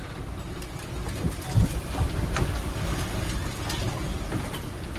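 Steady low rumble of a sailboat under way in rough seas, heard from inside the cabin, with a few scattered knocks and clinks from the galley.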